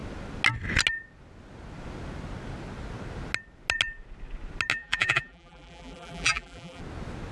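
About ten sharp clicks and clinks of small hard tackle handled in the hands, coming singly and in quick clusters over about six seconds, some with a brief metallic ring.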